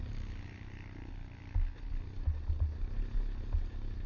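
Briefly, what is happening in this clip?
Yamaha Raptor 250 quad's single-cylinder four-stroke engine racing on a dirt motocross track, heard from the rider's helmet. Throttle is worked on and off through the first stretch, with a few sharp knocks as the quad crosses rough ground.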